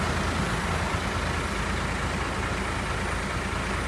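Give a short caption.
Crane truck's diesel engine idling steadily, a low even drone.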